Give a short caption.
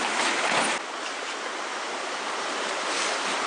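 Steady rush of a nearby stream.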